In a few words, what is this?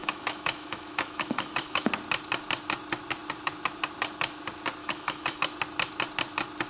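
machine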